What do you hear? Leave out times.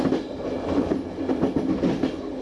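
Passenger coach running on jointed track, heard from inside the train: a continuous rumble of wheels on rail with the repeated clickety-clack of the rail joints.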